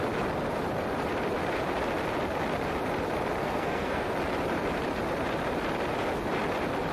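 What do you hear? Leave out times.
Steady wind rush on the microphone of a moving motorbike, blended with road and engine noise.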